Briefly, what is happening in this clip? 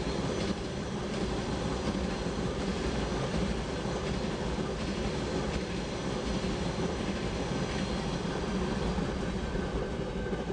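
A string of empty oil tank cars on a freight train rolling past, with steady wheel-on-rail noise.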